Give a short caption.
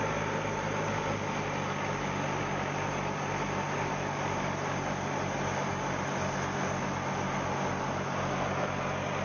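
Fiat 480 tractor's three-cylinder diesel engine running steadily under load, driving a wheat thresher through its PTO shaft.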